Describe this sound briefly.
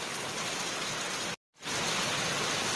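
Steady rain falling on a leafy shrub and a lawn: an even, dense hiss.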